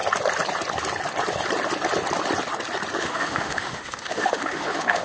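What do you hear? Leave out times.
Water sloshing and swishing in a plastic tub as a toy car is scrubbed by hand under the surface to wash off mud.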